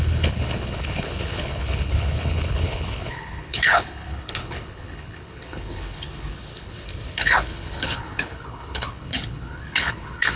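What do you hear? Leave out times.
Chicken stew simmering in a metal wok over a wood fire with a steady low noise.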